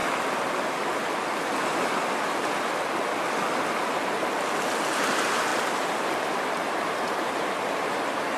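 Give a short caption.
Ocean surf.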